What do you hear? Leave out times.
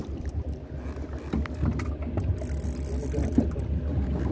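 Wind buffeting the microphone in an open boat.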